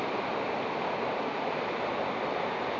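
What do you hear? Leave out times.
Sea waves surging and breaking against shoreline rocks.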